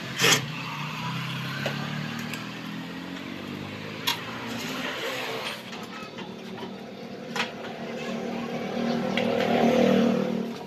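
A motor running with its pitch shifting up and down, louder near the end before it fades, with a few sharp knocks.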